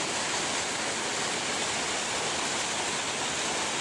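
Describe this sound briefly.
Rocky creek cascading over boulders: a steady, even rush of water.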